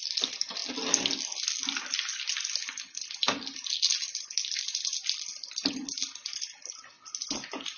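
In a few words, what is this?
frying oil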